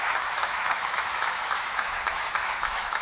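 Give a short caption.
Audience applauding, dense clapping that slowly fades.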